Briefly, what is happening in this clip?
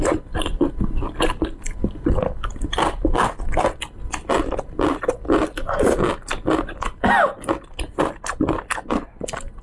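Close-miked eating of saucy noodles with chopsticks: strands slurped into the mouth and chewed, making a steady run of short mouth noises with louder slurps now and then.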